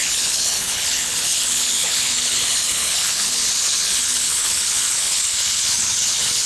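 Gas brazing torch flame hissing steadily while heating a wire nozzle to braze in its carbide tip.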